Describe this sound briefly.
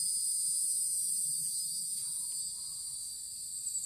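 Loud, dense night chorus of cicadas: a steady high-pitched shrill buzz from many insects at once.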